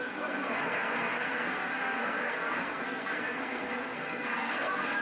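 Small Chihuahua-type dog growling steadily.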